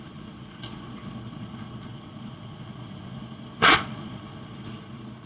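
A dog indoors making one short, sudden sound, about three and a half seconds in, over faint room tone.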